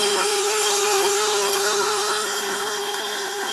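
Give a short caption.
Homemade CNC router's small trim-router spindle, with its dust-extraction vacuum, running as it carves a groove through blue foam board: a steady high whine over a hiss.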